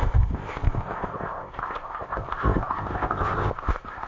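Water splashing and gurgling close to the microphone, with scattered knocks and bumps against a kayak.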